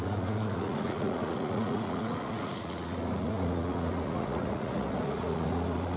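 Engines of several old John Deere combines running as they are driven about, a steady low drone whose pitch shifts a little as the throttles change.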